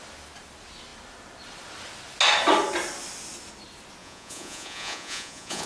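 A single sharp knock with a brief ring about two seconds in, as the turned wooden door stopper is knocked free of its glued waste block on the lathe faceplate. Near the end, faint small scrapes and clicks of a metal tool working the wood block.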